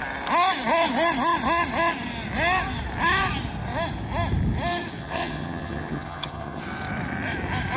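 Nitro glow engine of a Kyosho Inferno NEO ST 3.0 RC truggy being blipped on the throttle: quick rises and falls in revs, about three a second at first. The blips space out and stop about five seconds in, and the engine runs on more evenly at lower revs.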